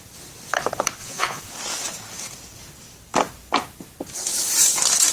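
Handling noise close to the microphone: several sharp clicks and taps, then the rustle of a sweatshirt sleeve brushing past near the end.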